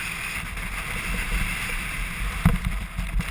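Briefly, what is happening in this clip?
Snowboard edges scraping over packed snow with wind rumbling on a helmet camera, a continuous rush from a snowboard riding fast down a snowboardcross course.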